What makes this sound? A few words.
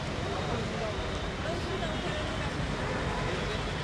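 road traffic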